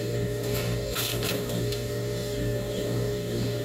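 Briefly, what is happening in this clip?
Steady electrical hum with a low drone and a higher tone, over faint hiss, with a few faint clicks.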